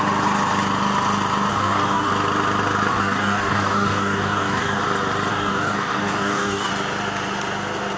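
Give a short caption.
Freshly rebuilt old Craftsman riding lawn mower running steadily while mowing, its engine holding a constant pitch.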